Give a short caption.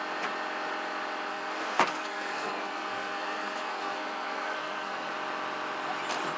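A steady, unchanging hum with scattered sharp knocks and clunks, about a dozen, from a quad being worked upright in a pickup's bed.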